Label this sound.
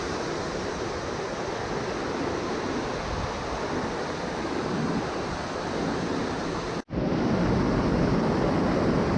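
waterfall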